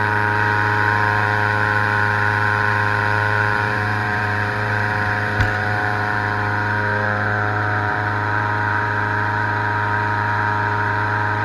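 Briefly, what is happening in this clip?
Petrol-engined inflator fan running steadily, blowing cold air into a hot-air balloon envelope during cold inflation.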